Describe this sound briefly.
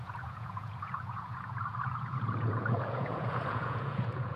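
Designed water soundscape: churning, bubbling water over a low rumble.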